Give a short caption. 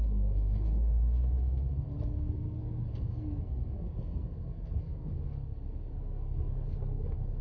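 Bus engine and drivetrain running under way, heard from on board: a continuous low rumble with road noise.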